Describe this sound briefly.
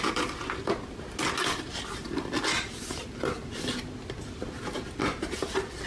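Cardboard appliance box being opened by hand: the tuck flap pulled free and the inner flaps folded back. Irregular scrapes, rustles and taps of cardboard, with a few sharper clicks.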